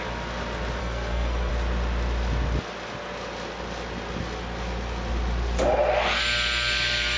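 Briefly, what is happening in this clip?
Table saw cutting into a wooden spindle.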